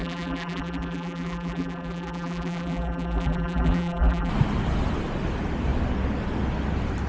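Steady outdoor background noise: an even hiss with a low rumble underneath and no distinct events.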